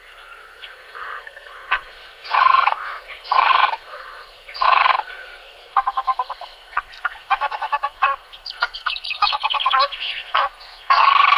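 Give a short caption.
Ruddy shelducks calling.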